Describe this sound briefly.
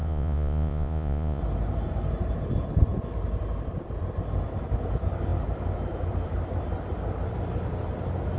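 A vehicle engine running under a heavy low rumble.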